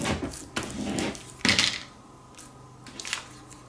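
Plastic squeegee rubbed hard over transfer tape on a vinyl decal sheet, several scraping strokes in the first two seconds, the last one the loudest. Then it goes much quieter, with a few light taps.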